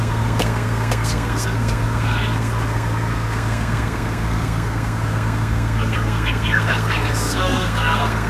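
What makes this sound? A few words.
diesel truck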